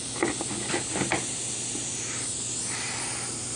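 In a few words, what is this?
soldering iron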